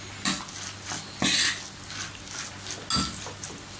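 Metal spoon mixing ground meat in a glass bowl, faint, with a few soft clicks and a short scrape of the spoon against the glass. The sharpest click comes about three seconds in.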